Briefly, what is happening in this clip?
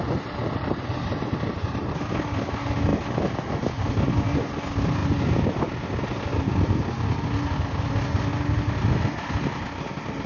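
Diesel engines of Caterpillar hydraulic excavators and a bulldozer working dirt.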